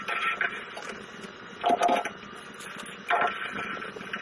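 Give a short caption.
Irregular clicks and light metallic knocks from hand adjustments on a metal lathe while it is set up for a taper cut, over a faint steady hum.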